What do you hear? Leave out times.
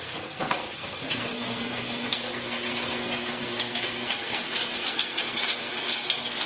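Steam hissing steadily in a sundae kitchen where the sausages are cooked in a cauldron.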